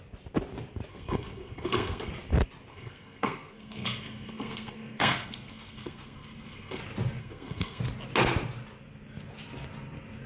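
Back panel of an all-in-one PC being pressed and snapped onto its frame: a handful of sharp, separate clicks and knocks at irregular intervals as the edges seat into place.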